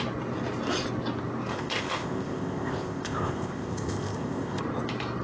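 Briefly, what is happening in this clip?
A person biting and chewing food close to the microphone, heard as irregular sharp mouth clicks and crunchy smacks, over a steady low hum.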